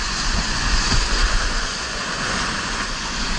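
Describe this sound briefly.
Whitewater rapids rushing and splashing steadily around a kayak, with a few short low thumps.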